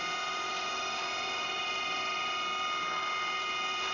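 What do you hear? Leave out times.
Makino S33 vertical machining center's automatic pallet changer swinging a pallet round, a steady mechanical whine made of several fixed tones.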